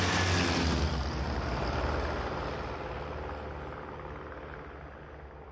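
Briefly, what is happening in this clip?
Five Morane-Saulnier Rallye light aircraft passing low overhead in formation.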